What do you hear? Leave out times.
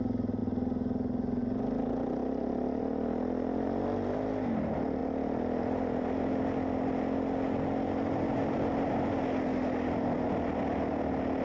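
Suzuki DR-Z400S single-cylinder four-stroke engine running under way.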